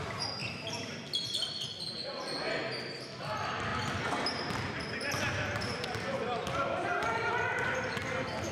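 Indoor pickup-style basketball game on a hardwood gym floor: the ball bouncing as it is dribbled, sneakers squeaking in short high chirps, and players' voices calling out over the play.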